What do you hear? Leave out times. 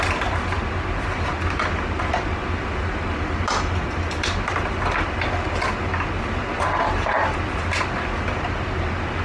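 Irregular clicks and knocks of parts being handled and fitted at a computer cart's monitor mount, a few sharper than the rest, over a steady low hum.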